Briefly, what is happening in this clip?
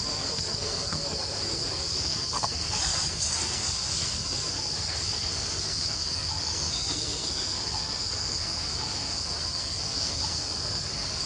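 Steady high-pitched insect chorus, one unbroken drone, over a constant low rumble. A few sharp clicks.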